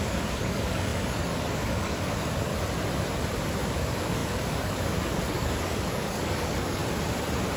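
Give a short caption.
Bopath Ella waterfall and the rapids below it: a steady, even rush of falling and tumbling water over rock.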